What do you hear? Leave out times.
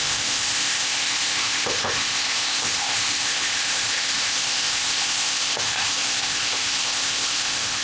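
Cucumber strips and ground beef sizzling in a frying pan as a spatula stirs them, with a few sharp clicks of the spatula against the pan. The sizzle slowly fades.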